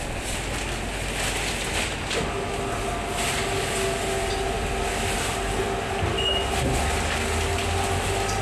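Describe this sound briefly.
Butcher's knife cutting and scraping pork away from the bone on a cutting board, with a few knocks against the board.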